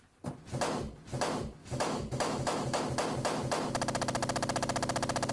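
A giant latex balloon bursts with a loud bang at the very start. A run of evenly spaced hits follows, about three a second, that speed up into a fast rattling roll for the last two seconds.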